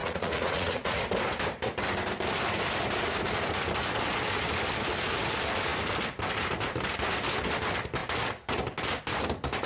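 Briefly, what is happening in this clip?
A long string of firecrackers going off in a rapid, unbroken crackle of bangs.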